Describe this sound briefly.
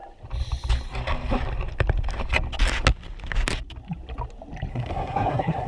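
Scuba diver's regulator breathing heard underwater.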